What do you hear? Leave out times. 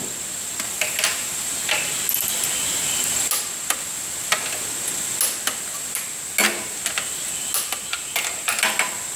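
Scattered sharp metallic clicks, a few in quick runs, from a ratchet and socket working the connecting-rod bolts on the crankshaft of a Cummins 8.3L diesel engine block.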